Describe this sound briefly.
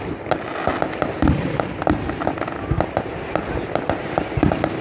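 Aerial fireworks bursting.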